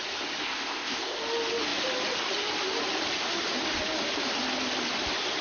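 A small stream running over rocks, a steady rushing of water, with faint distant voices under it.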